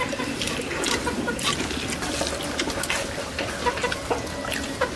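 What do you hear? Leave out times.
Chickens clucking on and off, mixed with short wet clicks and smacks of people eating with their hands and chewing.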